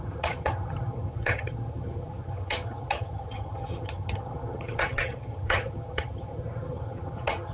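Handheld T4 IPL beauty device being tried out: about ten short, sharp clicks at irregular intervals, some in quick pairs.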